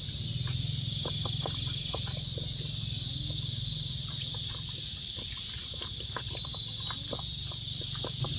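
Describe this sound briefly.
Night-time insect chorus.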